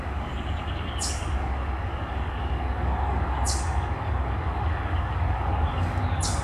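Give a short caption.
Outdoor ambience.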